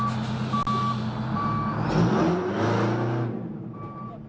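Vehicle backup alarm beeping steadily, short beeps a little more than once a second, over the steady hum of an idling engine; a louder sound that rises in pitch swells up in the middle.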